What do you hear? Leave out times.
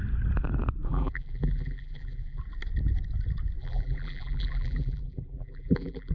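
Underwater sound from a submerged camera: a heavy low rumble of moving water, broken by frequent clicks and knocks as the diver's hands handle objects on the river bed.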